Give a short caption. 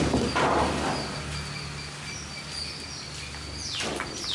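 Insects chirring steadily at a high pitch.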